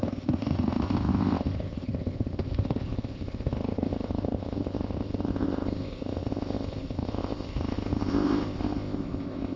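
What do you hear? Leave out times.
2023 Beta 390 Race Edition's single-cylinder four-stroke engine running hard as the bike is ridden off-road, revs rising and falling, with frequent short knocks.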